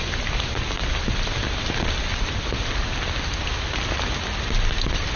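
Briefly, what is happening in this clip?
Steady rain falling on an umbrella overhead and on the leaves and pavement around, a constant hiss dotted with irregular sharp taps of larger drops striking the umbrella.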